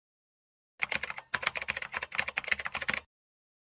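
A rapid run of clicks like keyboard typing, about ten a second and lasting a little over two seconds. It starts about a second in, with dead silence before and after.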